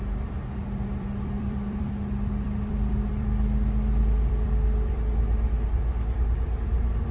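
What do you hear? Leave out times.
Diesel transit bus engines across three cuts.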